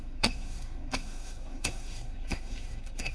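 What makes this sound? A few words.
kitchen utensils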